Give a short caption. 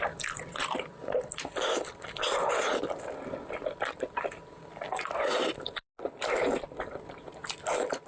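Eating braised pork knuckle: wet biting, chewing and lip-smacking as meat and skin are sucked off the bone, in a dense run of short smacks.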